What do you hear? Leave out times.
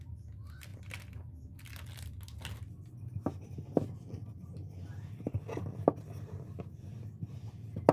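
Plastic cling film crinkling and rustling as it is peeled off a ball of noodle dough.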